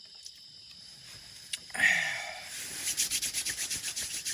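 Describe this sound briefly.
A person handling things at a campsite: repeated rubbing, scraping and sharp clicks.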